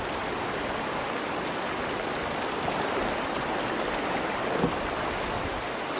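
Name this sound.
river rapid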